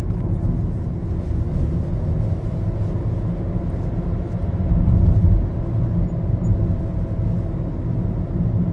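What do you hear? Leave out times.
Maruti Suzuki Baleno on the move, heard from inside the cabin: a steady low rumble of engine and road noise.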